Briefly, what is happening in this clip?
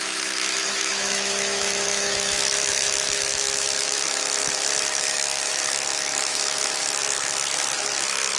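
Ryobi P238 brushless impact driver hammering steadily on speed 3 as it sinks a half-inch by six-inch lag bolt into a 4x6 timber, a loud, continuous rattling buzz under heavy load.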